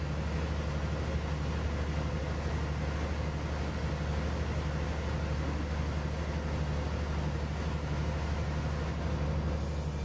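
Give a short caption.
Large sawmill band saw running steadily as it cuts lengthwise through a thick suar (rain tree) log fed on the carriage: a constant low motor hum under the hiss of the blade in the wood.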